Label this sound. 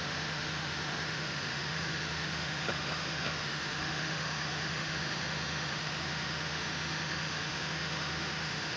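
truck engine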